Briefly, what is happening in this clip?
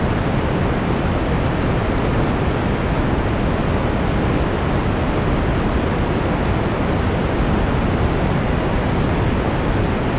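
Loud, steady white-noise hiss from an analog FPV video receiver that has lost the drone's signal, cutting in suddenly and running evenly with no other sound in it.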